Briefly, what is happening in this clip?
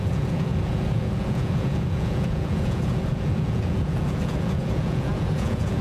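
Cabin noise of an Airbus A320-200 taxiing: a steady low rumble from the engines at taxi power and the wheels rolling, with a steady mid-pitched hum over it.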